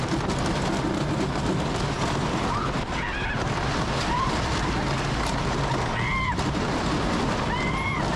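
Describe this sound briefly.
Wooden roller coaster train running at speed over wooden track: a loud, steady rumble of the wheels.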